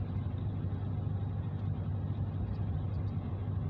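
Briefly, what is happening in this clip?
Steady low drone of a car cruising on a highway, heard from inside the cabin: engine and tyre noise with no change in speed.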